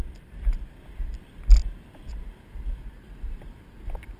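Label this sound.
footsteps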